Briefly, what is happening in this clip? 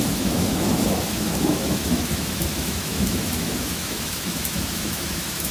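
Rolling thunder rumbling on and on over steady rain.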